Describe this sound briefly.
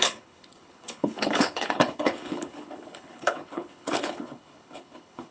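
Scissors snipping and clicking as they cut the packaging on a cardboard box, with bursts of cardboard handling and crackling.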